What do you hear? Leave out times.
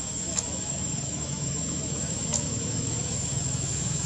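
A steady low rumble with a constant high-pitched whine above it, and four faint sharp ticks spread through it.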